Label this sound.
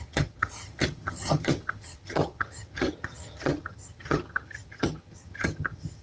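pump bulb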